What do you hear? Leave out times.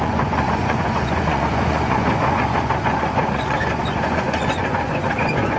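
Heavy diesel earthmoving machinery running steadily, with a constant engine drone and knock and no break or change in pitch.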